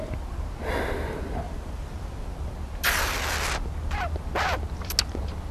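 A wine taster's quiet breath and mouth sounds as he noses and sips white wine: a short noisy rush of breath about three seconds in, a softer one after it, then a few small mouth clicks near the end.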